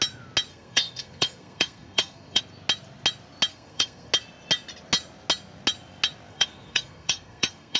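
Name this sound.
hammer on anvil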